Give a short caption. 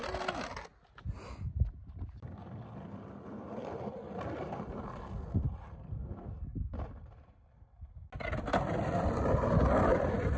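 Skateboard wheels rolling and carving across the concrete walls of an empty swimming-pool bowl.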